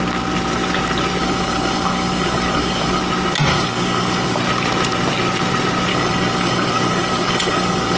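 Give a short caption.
Chicken broth boiling in a stainless steel pot, with dumplings dropped into it: a steady bubbling over a faint steady hum.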